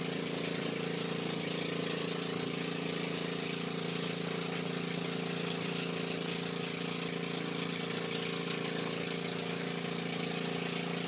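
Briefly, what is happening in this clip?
Engine of an outrigger passenger boat (bangka) running steadily under way, a constant drone that holds one pitch throughout.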